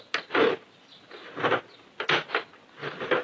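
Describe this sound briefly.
Sentro 48-needle circular knitting machine being worked by hand.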